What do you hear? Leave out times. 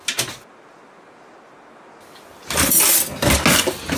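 Rummaging through a cupboard.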